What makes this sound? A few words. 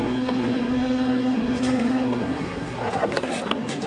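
electrical hum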